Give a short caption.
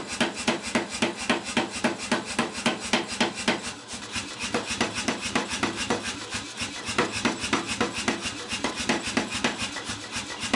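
Power hammer pounding a hot steel bar in rapid, evenly spaced blows, drawing it square.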